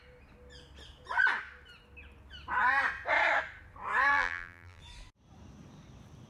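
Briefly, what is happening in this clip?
Macaws squawking.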